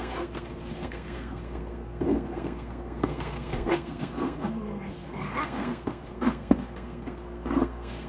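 Leather-and-canvas backpack being handled, with scattered short clicks and rustles from its straps and metal hardware.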